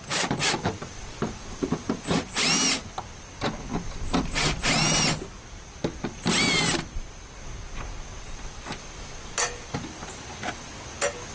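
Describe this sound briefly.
Cordless drill with a socket bit backing out tail light mounting bolts, run in several short bursts that spin up and wind down. Clicks and knocks of the socket and bolts come in between and after.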